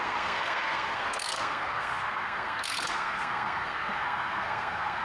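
Ratchet wrench clicking in a few short bursts as the 13 mm caliper bolts on a brake caliper are tightened.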